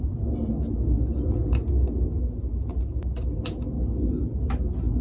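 Scattered light clicks and taps as a red plastic 12-gauge shotgun shell is handled in a hole in a wooden block and a thin metal tool is pushed into its folded crimp, the sharpest click a little past halfway. A steady low hum runs underneath.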